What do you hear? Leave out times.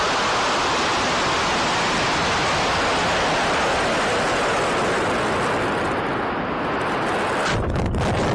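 Steady rushing noise of motor exhaust and airflow picked up by a camera riding on a large high-power rocket as it climbs.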